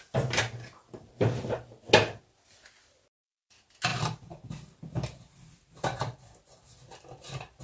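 Plastic knocks, clatter and rubbing from handling a child's plastic water bottle and a water jug: the jug set aside, then the bottle's screw-on lid put on and its flip-top cap worked. A brief gap of total silence breaks the sounds a little after three seconds in.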